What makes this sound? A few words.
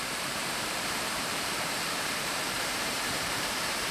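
waterfall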